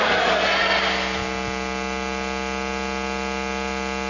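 Steady electrical mains hum with a buzzy row of overtones, left in the gap between phrases; during the first second the echo of a shouted voice dies away over it.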